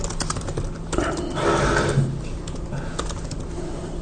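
Typing on a computer keyboard: a run of irregular, quiet key clicks as a line of code is entered.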